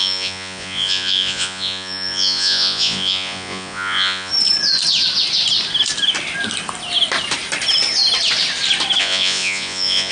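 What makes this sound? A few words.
birds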